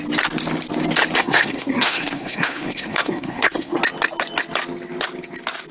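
A metal shovel digging into dry, gravelly soil: repeated scraping and crunching strokes of the blade, with loose earth and pebbles spilling. The strokes thin out near the end.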